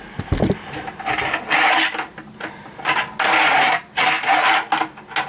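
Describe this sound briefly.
Tech Deck fingerboard clattering on a plastic ramp set. Its wheels roll and scrape, and the board clacks against the plastic ramp and rail in repeated runs of sharp clicks with short pauses between.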